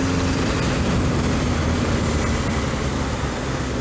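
Motorcycle engine running under way with rushing wind noise over it; the engine note eases back and gets a little quieter as the rider comes off the throttle.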